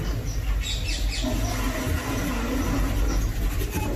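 Pen writing on paper: faint, short scratching strokes over a steady low hum.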